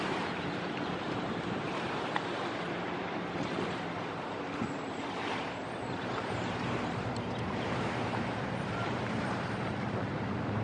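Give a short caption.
River water rushing and lapping against the bank, with wind buffeting the microphone and a faint steady low hum underneath.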